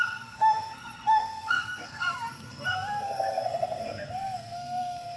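A gibbon calling: a run of short hooting whoops that rise and fall, about two a second, then a long held note with a fast quavering trill in its first part. The calls are the gibbon's threat display at an intruding binturong.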